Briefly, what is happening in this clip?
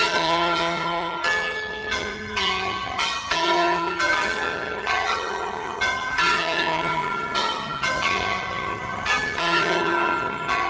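Ring of five church bells in E3, cast by De Poli in 1949, rung in the Brescian concerto style. Quick strokes of different pitches overlap, and each bell's tone lingers.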